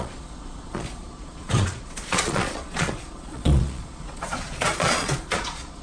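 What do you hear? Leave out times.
Irregular clicks, clacks and knocks of metal frame tubes and fittings being handled and fitted together while assembling a baby jumper stand.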